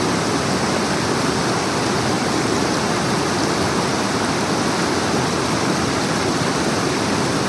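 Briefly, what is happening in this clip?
Creek water rushing over rocks in shallow rapids: a steady, unbroken rush.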